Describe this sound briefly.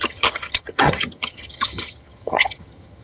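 Close-miked chewing and crunching of food.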